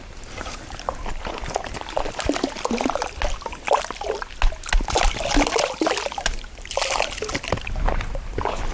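Fish splashing and gulping at a pond surface as they feed on termites dropped into the water, a run of irregular small splashes and pops.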